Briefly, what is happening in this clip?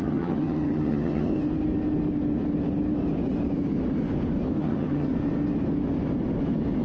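Yamaha R15M motorcycle's single-cylinder engine running under way, its note rising and falling slowly as the rider speeds up and eases off, over a steady rush of wind on the microphone.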